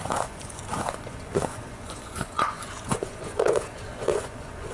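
Close-miked biting and chewing of pieces of a fired clay pot (matka): a run of crisp, sharp crunches about every half second, the loudest ones in the middle and later part.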